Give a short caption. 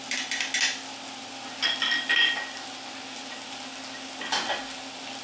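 Vegetables sautéing in oil in a pan with a steady sizzle, while a utensil stirs them. It clinks and scrapes against the pan in three short runs.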